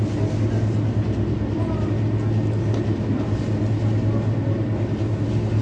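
Steady low hum of a ventilation fan, with a few faint crunches of something being chewed.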